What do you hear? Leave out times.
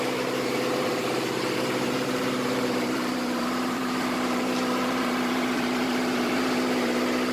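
Generator engine running at a steady speed, really loud, with a constant unchanging hum.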